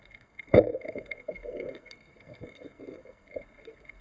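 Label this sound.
water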